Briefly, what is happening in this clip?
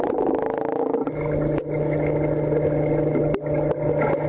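Underwater swimming-pool sound: a steady mechanical hum made of several steady tones, heard through the water, with scattered sharp clicks and knocks from the swimmer's movement.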